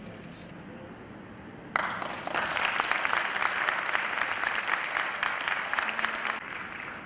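Audience applauding: dense hand-clapping that starts abruptly about one and a half seconds in and fades out near the end.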